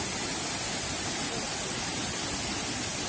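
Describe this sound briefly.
Waterfall pouring down a rock face into its plunge pool.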